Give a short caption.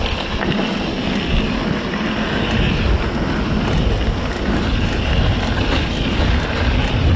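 Wind buffeting the microphone over the steady rolling noise of a mountain bike riding a dirt trail.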